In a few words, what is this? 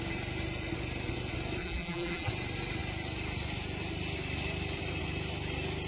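hydraulic power pack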